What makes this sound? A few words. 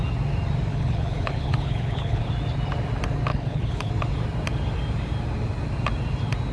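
DC motor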